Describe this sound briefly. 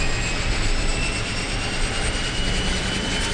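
Pratt & Whitney PT6A turboprop of a Lancair Evolution spooling up after engine start.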